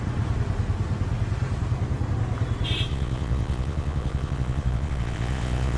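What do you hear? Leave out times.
Motorcycle engine running steadily at low speed with a pulsing low rumble, heard from the rider's seat in traffic.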